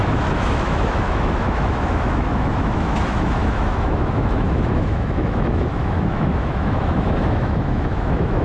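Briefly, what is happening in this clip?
Steady wind noise on the microphone of a road bike's handlebar camera riding at speed.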